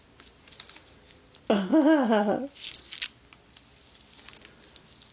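Plastic packaging and bubble wrap crinkling and rustling in faint, scattered bursts as small erasers are handled. A short laugh about one and a half seconds in is the loudest sound, followed by a brief sharper rustle.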